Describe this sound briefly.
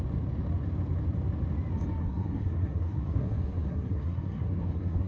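Cummins ISL9 diesel engine of a 2010 NABI 40-SFW transit bus, heard from the rear of the passenger cabin, running with a steady low drone.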